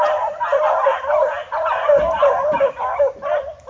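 A pack of beagles baying together while running a chase, many overlapping voices calling without a break, thinning a little near the end.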